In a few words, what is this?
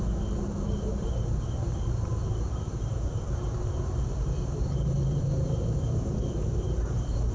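cricket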